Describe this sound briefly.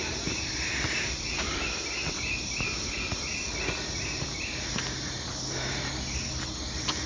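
Tropical rainforest insect chorus: a steady high-pitched buzzing.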